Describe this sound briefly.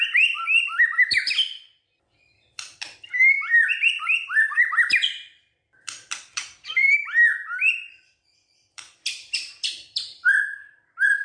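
White-rumped shama singing: bursts of varied whistled phrases mixed with rapid runs of sharp clicking notes, broken by short pauses.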